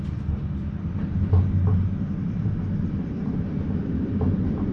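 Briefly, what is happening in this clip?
A Düwag GT8S articulated tram running, heard from inside the car: a steady rumble of wheels on rails with scattered knocks.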